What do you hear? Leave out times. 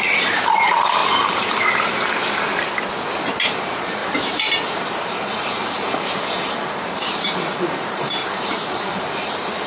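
Birds singing in short bursts of chirping.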